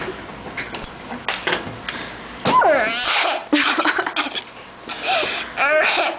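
A young girl laughing and squealing in several loud bursts, the strongest from about two and a half seconds in.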